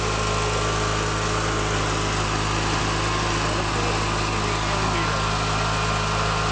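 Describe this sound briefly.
Craftsman riding mower's 19.5 HP Briggs & Stratton Turbo Cooled engine running steadily, back in running order after a bad solenoid and a faulty kill-switch wire were fixed.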